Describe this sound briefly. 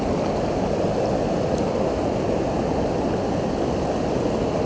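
Steady, low rush of river water running over shallow rapids, even throughout.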